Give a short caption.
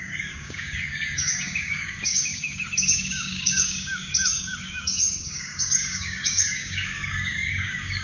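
Amazon rainforest birds calling over a steady high insect drone.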